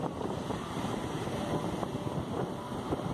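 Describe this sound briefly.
Ocean surf: waves breaking and foam washing up a sand beach, with wind buffeting the microphone.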